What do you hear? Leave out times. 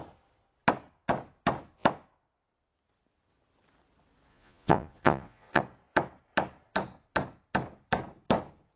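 Hammer nailing overlapping wooden cladding planks to a shed wall.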